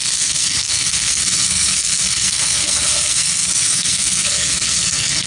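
Breaded chicken of the woods (sulphur shelf) mushroom pieces sizzling steadily as they fry in oil in a skillet on medium to medium-high heat.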